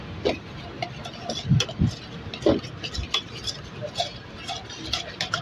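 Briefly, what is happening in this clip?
Steel spoon stirring a wet vegetable-and-mayonnaise filling in a stainless steel bowl.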